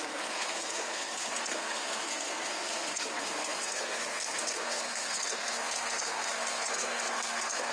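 Heidelberg GTO 52 sheet-fed offset printing press running: a steady, dense mechanical clatter of gears and grippers, with fine rapid clicks over a steady hum.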